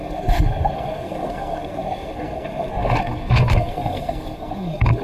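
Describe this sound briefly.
Scuba diver breathing through a regulator, heard underwater through the camera housing.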